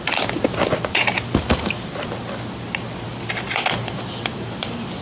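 Plastic housing of a water speaker clicking and crackling as it is handled and pried apart, in irregular sharp clicks, the loudest about a second in and again near four seconds in.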